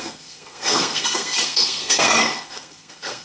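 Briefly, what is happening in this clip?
Irregular knocks and clatter of kitchen utensils being rummaged through to get out a stick blender.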